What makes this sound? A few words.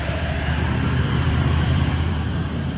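engine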